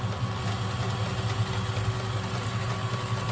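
LEGO Technic electric motor running steadily, driving a gear train that spins a rubber-tyred wheel at high speed: a low hum with a faint steady high tone over it.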